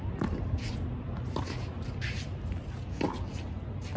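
Tennis ball struck by rackets and bouncing on a hard court during a rally: four sharp pops spaced a second or more apart, the loudest about half a second in, with shoes scuffing on the court between them.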